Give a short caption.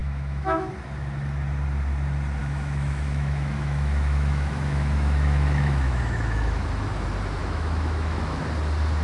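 Iarnród Éireann 2600 Class diesel multiple unit pulling away, its diesel engine running with a low steady note that steps in pitch.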